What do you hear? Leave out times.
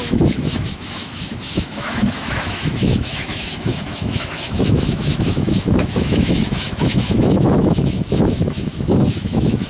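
Floatplane taxiing toward the listener on the water.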